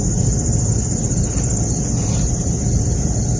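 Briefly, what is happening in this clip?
A steady, high-pitched insect chorus buzzing without a break, over a low rumbling noise.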